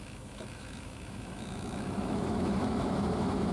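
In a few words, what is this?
engine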